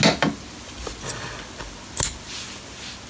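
Small scissors snipping off the tail of embroidery thread: short sharp snips just at the start, then one crisp click a little past halfway.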